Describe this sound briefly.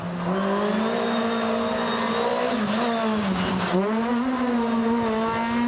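Rally car engines revving hard and varying with the throttle, several cars one after another.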